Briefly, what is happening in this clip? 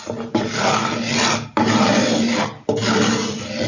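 Hot oil sizzling in a nonstick frying pan.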